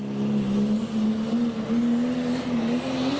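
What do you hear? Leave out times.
Turbocharged diesel pulling truck at full throttle hauling a weight-transfer sled.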